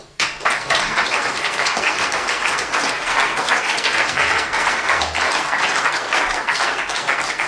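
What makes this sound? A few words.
applause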